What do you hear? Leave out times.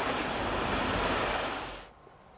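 Freight train passing close by behind an electric locomotive.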